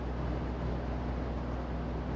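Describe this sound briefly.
Steady low mechanical hum of an idling vehicle engine under a constant rush of noise, unchanging throughout.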